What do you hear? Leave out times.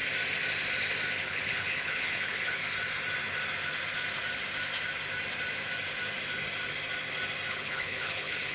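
Model trains running on a layout: a steady whirring hiss of the locomotive motors and wheels on the track, over a faint low hum.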